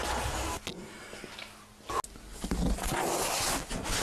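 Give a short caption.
Handling noise of work on a car engine's cooling system.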